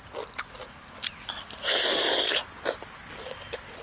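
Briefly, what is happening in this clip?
Close-miked eating of fresh pineapple.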